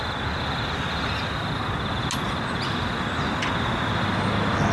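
Steady hum of distant road traffic, with a sharp metallic click about two seconds in and a fainter one later as spark plugs are handled and knocked together.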